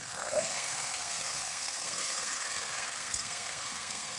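Marinated chicken sizzling hard as it hits hot mustard oil and fried onions in an aluminium kadai, a steady hiss that starts suddenly as the meat goes in.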